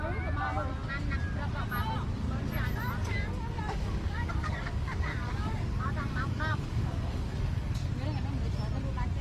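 Busy street ambience: voices of people chatting close by over a steady low rumble of road traffic.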